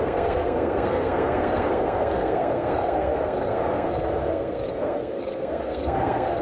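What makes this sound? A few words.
cricket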